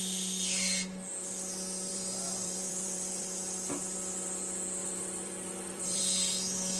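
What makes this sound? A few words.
drill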